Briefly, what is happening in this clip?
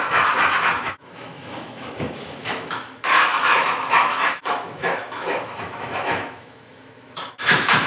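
Metal paint scraper blade scraping old, deteriorated caulk out of the joint between a bathtub and its tile wall.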